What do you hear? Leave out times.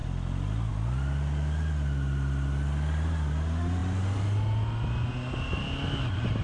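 Honda CBR650R E-Clutch's inline-four engine running at low revs.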